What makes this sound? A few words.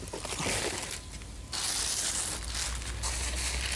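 plastic bag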